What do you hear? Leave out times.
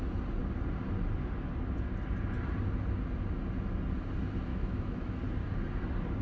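Steady road noise inside a moving car's cabin: tyres and engine running at cruising speed, a constant low rumble.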